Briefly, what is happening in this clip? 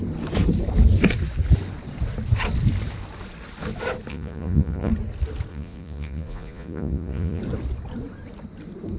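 Single-blade paddle strokes in a narrow racing canoe: repeated splashes and swishes as the blade catches and pulls through the water, over a low rumble of wind on the microphone.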